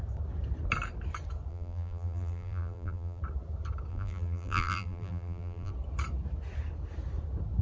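A few light clinks and taps of small hard items, metal or glass, being handled, the sharpest about half a second in and around four and a half and five and a half seconds in, over a steady low rumble.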